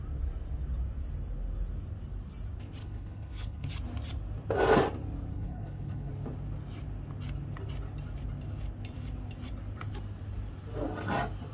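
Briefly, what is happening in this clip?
Rusty metal being abraded by hand.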